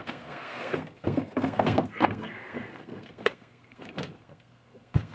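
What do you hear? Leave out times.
Cardboard shipping box being unpacked by hand: sticker and cardboard rustling, a dense stretch of scraping and rustling as the hardshell guitar case is slid out of the box, and many small knocks and clicks as the case is handled.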